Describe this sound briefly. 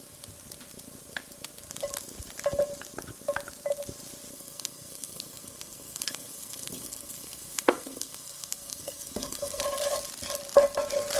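Wooden spatula scraping and knocking against a stainless steel sauté pan as sliced spring onions fry and sizzle in oil, the pan ringing with each stroke.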